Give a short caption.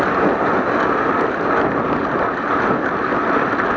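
Steady wash of noise from a bicycle riding on a wet road: tyre hiss and spray on the soaked pavement mixed with wind on the bike-mounted camera's microphone, with a few faint clicks.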